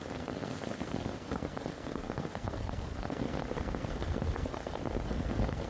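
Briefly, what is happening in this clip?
Heavy rain pouring down steadily.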